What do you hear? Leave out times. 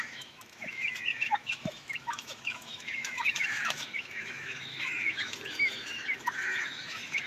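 Mixed flock of budgerigars, cockatiels and teetar (francolins) calling while feeding, a steady chatter of many short high chirps.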